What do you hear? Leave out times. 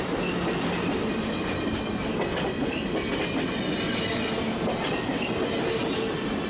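Amtrak passenger cars rolling past at speed close to the track: a loud, steady rush of steel wheels on rail with clattering over the rail joints.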